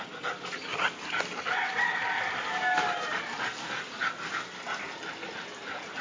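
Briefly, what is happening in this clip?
Dogs at play, with a bulldog panting heavily.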